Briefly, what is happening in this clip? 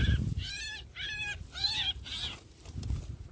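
Javan mynas calling.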